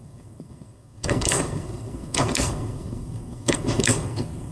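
A run of sharp, typewriter-like clicks, singly or in quick pairs, about one a second, starting a little over half a second in after silence.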